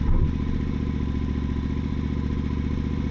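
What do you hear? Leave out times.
KTM 950 Super Enduro's V-twin engine pulling away from a standstill and riding on along a gravel track, heard from the rider's helmet.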